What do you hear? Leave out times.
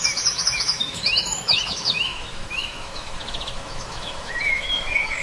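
Several wild birds singing at once, with overlapping songs of quick trills and repeated high chirps.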